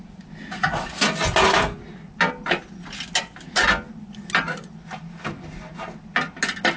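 Pliers gripping and bending the thin sheet-metal tabs on a Coleman portable butane stove: an irregular run of metallic clicks, scrapes and rattles from the stove's metal frame, coming thicker toward the end.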